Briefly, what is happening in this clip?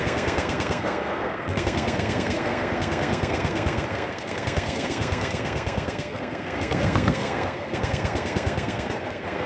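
Many machine guns firing together in sustained automatic fire: a dense, unbroken stream of overlapping shots.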